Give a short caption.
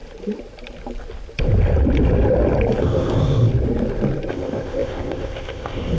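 A diver breathing underwater.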